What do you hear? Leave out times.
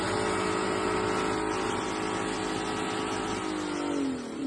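An old Toyota Hilux pickup on oversized tyres runs at high revs as it climbs through mud.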